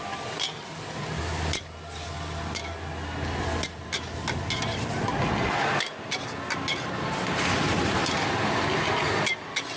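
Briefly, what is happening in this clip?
Metal spatula scraping and clanking against a steel wok while stir-frying pork and long beans in red curry sauce, with irregular sharp clanks over a steady sizzle.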